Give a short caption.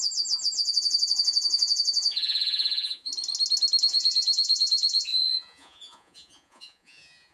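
Male Timbrado Español canary singing. The phrase goes from short high notes into a buzzy, rasping passage.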